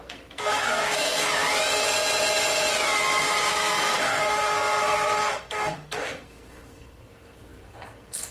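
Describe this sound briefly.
Cordless drill spinning the CNC router's Z-axis lead screw to drive the carriage along it: after a short burst.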